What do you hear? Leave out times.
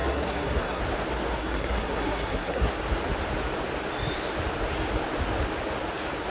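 Steady background hiss and low rumble of an open microphone with no one speaking.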